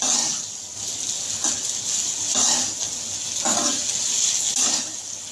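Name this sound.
stir-frying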